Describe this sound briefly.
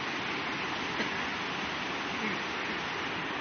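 Water rushing steadily over a low river weir, white water churning below the drop.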